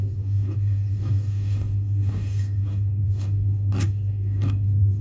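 Hex key turning a bolt in a gaming chair's backrest bracket: scattered small metal clicks and scrapes, the sharpest about three and a half seconds in, over a steady low hum.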